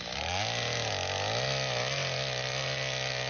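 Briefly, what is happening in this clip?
Chainsaw running under load, cutting a sycamore round.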